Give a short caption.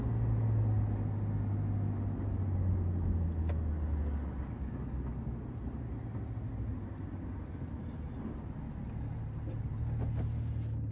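Porsche 911 GT3 RS (991.2) naturally aspirated 4.0-litre flat-six heard from inside the cabin on an easy road drive, its note rising and dropping in pitch as the car accelerates, shifts and eases off, over tyre and road noise.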